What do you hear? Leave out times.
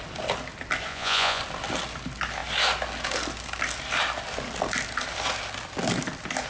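Irregular crinkling and rustling: many short scrapes and crackles in uneven succession, some much louder than others.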